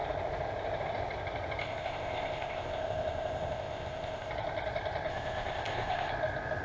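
Steady mechanical hum like an idling engine, with a low rumble under it. A thin high tone grows stronger about five seconds in, and there is a single click near six seconds.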